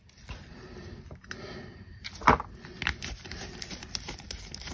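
Nitrile-gloved hands handling a plastic dropper bottle of paint wash, a faint rustle and crinkle, with a sharp click about two and a half seconds in and a few lighter clicks after it.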